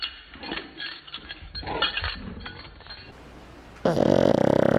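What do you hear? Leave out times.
A pug snoring loudly.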